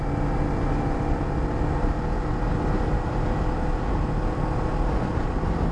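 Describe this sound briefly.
Kawasaki Z400's parallel-twin engine running at a steady cruise under a constant rush of wind. Its pitch drifts slowly up and settles a couple of times.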